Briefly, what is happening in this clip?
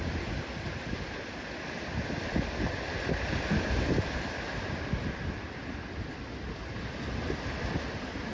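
Ocean surf washing on a rocky shore, with wind gusting on the microphone in uneven bumps.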